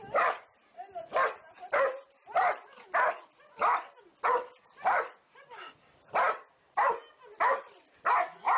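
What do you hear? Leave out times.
A dog barking at a chicken in short, irregular groups of barks with pauses between.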